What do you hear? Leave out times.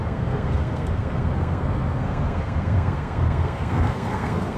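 Steady road noise of a moving car, heard from inside the car, with other traffic passing close alongside.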